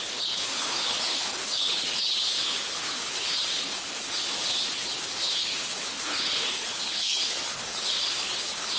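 Short high chirps repeating about twice a second, somewhat irregularly, over a faint steady hiss.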